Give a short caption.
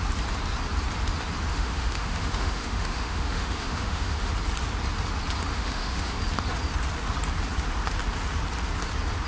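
Nature-sound recording of steady rainfall.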